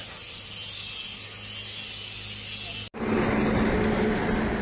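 Steady background hiss with a low hum, then an abrupt cut about three seconds in to a louder low rumble with a steady drone.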